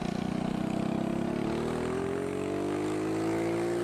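A go-kart's small single-cylinder Predator 212 engine running under throttle: steady at first, then revving up in pitch from about one and a half seconds in as the kart accelerates, dropping back just at the end.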